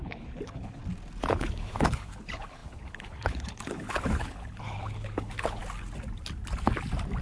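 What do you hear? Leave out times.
Boat engine idling low and steady while water slaps and splashes against the hull, with scattered knocks on the boat and wind buffeting the microphone.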